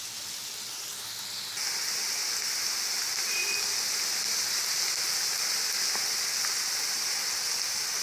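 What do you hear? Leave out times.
Sliced onions sizzling in hot mustard oil in a kadhai while being stirred and browned lightly, with a few sharp knocks of the spatula against the pan.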